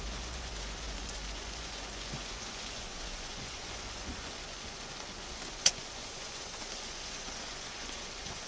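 Heavy rain falling on a car's roof and windscreen, heard from inside the cabin as a steady hiss. A single sharp click stands out about five and a half seconds in.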